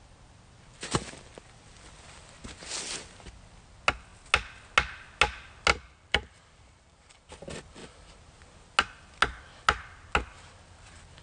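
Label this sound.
axe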